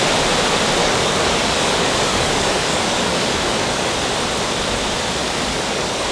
Soundscapes > Nature
A recording of wind passing through some trees at Macclesfield Forest.
forest, field-recording, nature, wind, trees